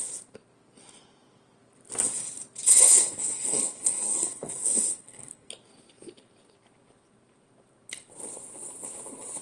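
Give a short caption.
A person slurping hot instant cup noodles, three long hissing slurps with short pauses between.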